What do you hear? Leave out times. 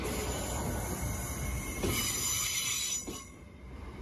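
Hitachi Intercity Express Train pulling into the station and slowing to a stop.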